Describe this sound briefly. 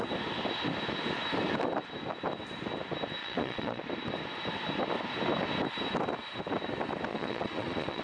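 Boeing 747-400's four GE CF6-80C2 turbofan engines running at taxi power: a steady jet rumble with a thin high whine above it.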